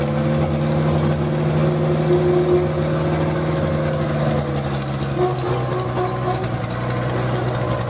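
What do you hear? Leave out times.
Diesel engine of a 4x4 Ragasa dump truck running steadily.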